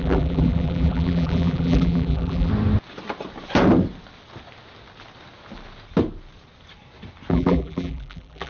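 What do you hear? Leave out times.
Rain falling.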